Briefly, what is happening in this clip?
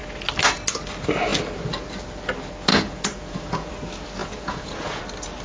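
Handling of a motherboard with a CPU cooler fitted: about half a dozen sharp, irregular clicks and taps of plastic and metal.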